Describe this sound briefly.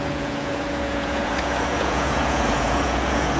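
A low-flying four-engine turboprop aircraft, a P-3 Orion, passes overhead on approach with its landing gear down.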